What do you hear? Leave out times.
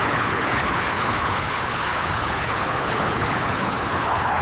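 Jet airliner engines making a steady, loud rushing noise that swells and eases slowly several times.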